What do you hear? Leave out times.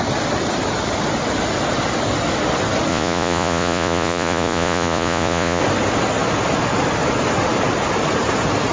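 Small waterfall on a rocky mountain stream pouring into a rock pool.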